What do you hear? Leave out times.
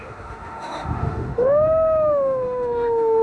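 Bamboo flutes on a Vietnamese flute kite (diều sáo) sounding in the wind.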